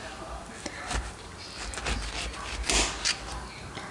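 Small kitchen knife cutting the peel off an orange on a plastic cutting board: soft slicing and scraping, with a sharp knock of the blade against the board about three seconds in and a smaller one just after.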